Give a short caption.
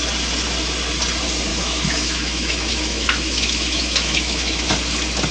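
Kitchen faucet running a steady stream of water onto Brussels sprouts in a metal colander as they are rinsed by hand, with scattered light clicks from the sprouts and colander.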